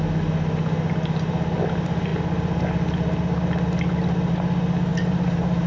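A person gulping tarragon soda (Tarkhun) from a glass bottle, with faint swallowing and liquid sounds, over a steady low hum.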